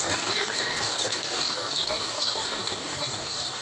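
A large wok of pork stew boiling over a wood fire: a steady bubbling hiss scattered with small pops.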